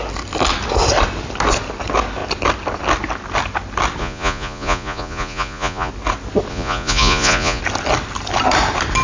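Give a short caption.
People eating stew close to the microphone: slurping broth and chewing, with many short sharp clicks scattered throughout.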